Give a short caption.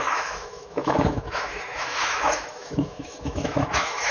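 Hands crumbling and crushing soft, wet sand-cement chunks in shallow water, making irregular gritty crunching and crackling with scattered sharper crunches.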